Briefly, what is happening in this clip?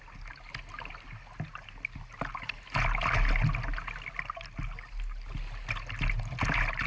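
Rushing creek water under a kayak running a riffle.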